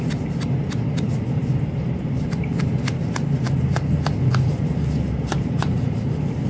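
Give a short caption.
Steady low background hum with scattered light taps, dabs and rubs as a foam mini ink blending tool works over card stock and the card is handled. A couple of sharper clicks stand out.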